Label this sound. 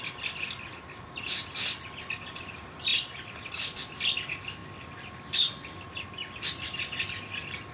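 bird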